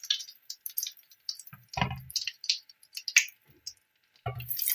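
A ladle scooping hot oil out of an enamelled steel pan: small clicks of the ladle against the pan and oil dripping, with duller knocks about two seconds in and again near the end.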